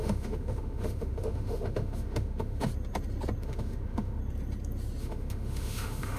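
Scattered clicks and knocks of handling as a diagnostic adapter's plug is fitted into the car's OBD port under the dashboard, the sharpest knock about three seconds in, over a steady low hum.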